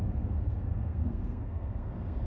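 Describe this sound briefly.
A car driving: a steady low rumble of road and engine noise.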